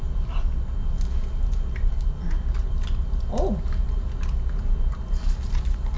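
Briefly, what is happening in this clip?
Beagle chewing a dried horse-meat treat: scattered short crunching clicks over a steady low hum.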